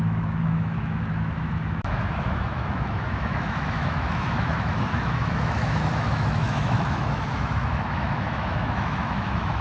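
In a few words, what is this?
traffic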